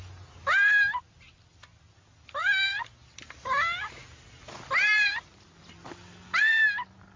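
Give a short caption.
A cat trapped up to its head in concrete inside a pipe, meowing over and over.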